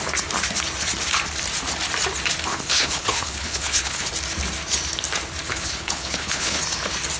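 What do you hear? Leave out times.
Two-week-old mastiff puppies suckling, a continuous irregular patter of small wet clicks and smacks from many mouths at once.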